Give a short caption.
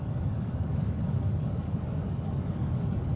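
Steady road and engine noise of a car cruising at highway speed, heard from inside the cabin: a constant low rumble that doesn't change.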